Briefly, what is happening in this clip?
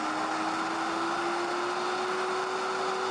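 Philco PLQ1400 1400-watt blender motor running steadily with a hum.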